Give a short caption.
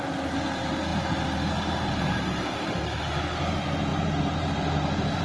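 Sonalika DI 50 RX tractor's diesel engine running steadily as it works through a flooded paddy field.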